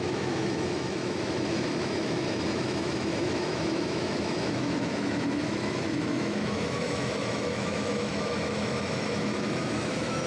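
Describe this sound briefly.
Bombardier CRJ-200's twin rear-mounted GE CF34 turbofans idling with a steady high whine.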